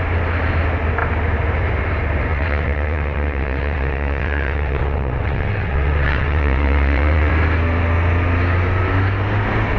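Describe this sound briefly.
Motorcycle engine running on the road under wind rush on the rider's microphone.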